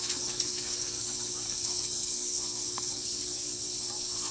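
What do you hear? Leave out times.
Two dogs playing.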